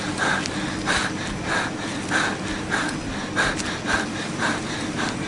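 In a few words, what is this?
breathing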